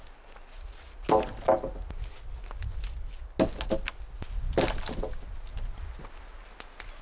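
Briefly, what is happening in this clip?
Small forest axe striking a dead spruce pole, knocking off branch stubs.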